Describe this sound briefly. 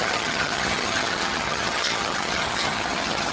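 Hornby OO-gauge Inter-City HST model train running along the layout's track: a steady rumble of wheels on rail with sharp clicks over the rail joints. It grows louder as the train comes close, fades away.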